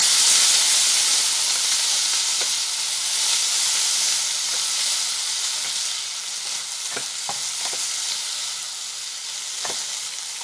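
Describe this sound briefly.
Chopped okra sizzling in a frying pan as it is stirred with a wooden spatula.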